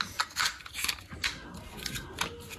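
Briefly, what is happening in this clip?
Scattered, irregular plastic clicks as a toothed plastic Beyblade ripcord is pushed and worked into the slot of its launcher.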